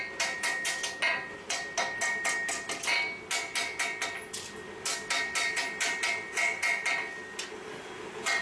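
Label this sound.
hammer on anvil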